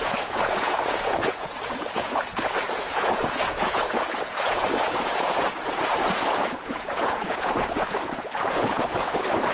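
Legs and feet wading fast through a shallow, muddy stream, kicking up continuous splashing water with many sharp splashes.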